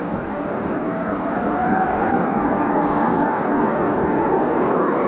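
Boeing 777-300ER's twin GE90-115B turbofan engines on its takeoff: a broad jet rush slowly growing louder, with an engine whine gliding up in pitch.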